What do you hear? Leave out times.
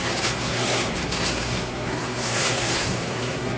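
Paper sandwich wrap and a thin plastic carry-out bag rustling and crinkling as a sandwich is wrapped and bagged, over a steady low hum.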